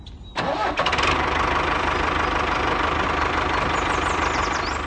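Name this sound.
model tractor motor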